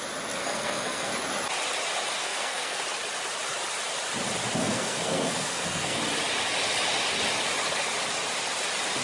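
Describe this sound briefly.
Heavy rain falling steadily on concrete and a corrugated roof, with rainwater pouring off the roof edge and splashing into a plastic tub.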